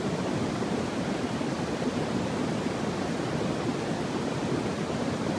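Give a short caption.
Steady, even rushing noise with no tones, rhythm or breaks.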